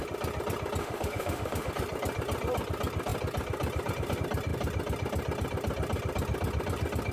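Small engine of a motorized outrigger boat running steadily, with a fast, even low beat.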